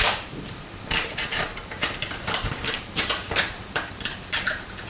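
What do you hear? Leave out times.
Irregular light clicks and ticks of hands handling a small plastic parts box and a small orange breather valve.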